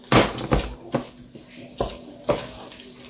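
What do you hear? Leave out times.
Wooden spoon stirring pasta in a stainless steel pot.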